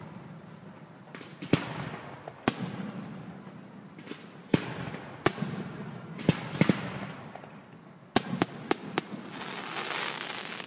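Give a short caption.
Aerial fireworks shells bursting in a string of sharp bangs, each trailing off in an echo.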